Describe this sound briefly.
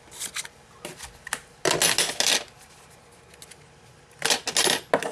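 iPhone 4 retail box and its plastic wrap being handled and opened by hand.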